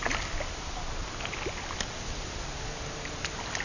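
Light splashing and rippling of shallow river water as a just-released small bass swims off, with a few short ticks and splashes about a third of a second in. A steady hiss of moving water and wind buffeting the microphone lies underneath.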